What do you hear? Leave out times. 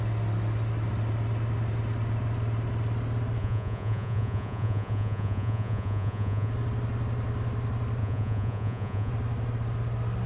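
International 1256 tractor's turbocharged six-cylinder diesel running steadily under load, driving a New Holland 790 forage chopper as it chops oats and peas and blows them into a wagon. The result is a steady, loud drone with a strong low hum.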